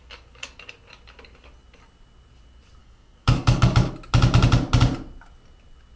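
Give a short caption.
Empire Axe paintball marker dry-fired with a Planet Eclipse barrel muffler on the barrel, shooting rapid strings of shots in a ramping fire mode, the muffler keeping it very, very quiet.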